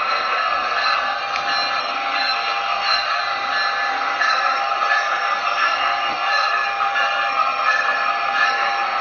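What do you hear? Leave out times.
HO scale Atlas ALP-45DP model locomotive running along the track with a steady whine made of several held tones.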